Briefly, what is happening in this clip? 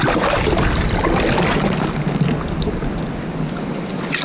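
A double-bladed paddle stroking a solo canoe along a calm river: the blades dip and pull through the water in an uneven run of splashes, drips and small clicks.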